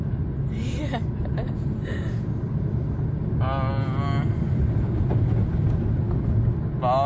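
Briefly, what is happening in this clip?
Steady low road and engine rumble heard from inside a moving car's cabin.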